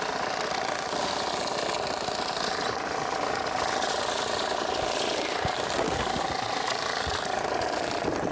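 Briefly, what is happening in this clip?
A few sharp clicks and knocks.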